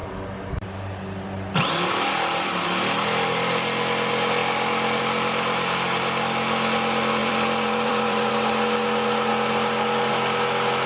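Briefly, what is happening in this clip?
Electric drill boring through plywood in several bursts, its whine wavering under load.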